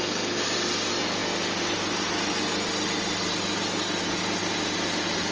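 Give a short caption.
Portable sawmill running steadily: an engine's even hum under a dense high hiss, with no breaks.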